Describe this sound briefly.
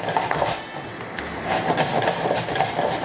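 An onion being grated on a metal hand grater: quick, rhythmic rasping strokes that stop briefly a few times.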